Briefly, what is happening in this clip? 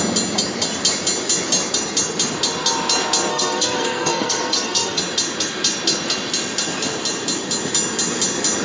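Empty wind-turbine flatcars of a freight train rolling through a grade crossing: steady wheel-on-rail noise with rhythmic clacking as each truck crosses the joints, and a crossing bell ringing quickly and steadily.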